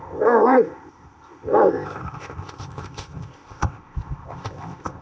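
A Dobermann barks twice, about a second apart, each bark short and loud with a wavering pitch. Then come small knocks and rustling as the dog goes in and grips the man's padded bite suit.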